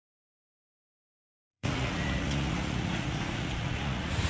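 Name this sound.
motorcycle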